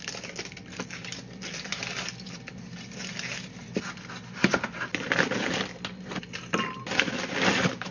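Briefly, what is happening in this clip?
A knife peeling an onion.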